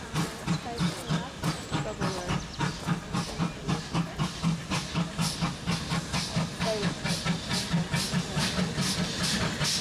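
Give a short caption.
GWR 57xx pannier tank steam locomotive chuffing as it gets under way, its exhaust beats quickening steadily and growing louder until they run almost together as it comes close.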